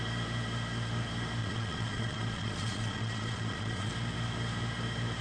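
Steady low hum of a running appliance motor with a constant hiss, and a couple of faint clicks about three and four seconds in.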